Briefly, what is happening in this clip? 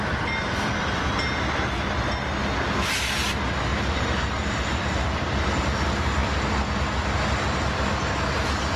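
A lash-up of Union Pacific and BNSF diesel-electric freight locomotives passing close by, engines running under a dense rumble.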